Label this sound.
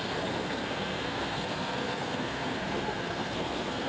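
aircraft engine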